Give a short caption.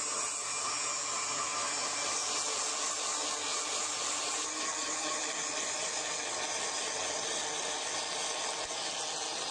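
An electric blender's motor runs steadily at full speed, its blades churning beaten eggs, oil and icing sugar into a frothy liquid batter.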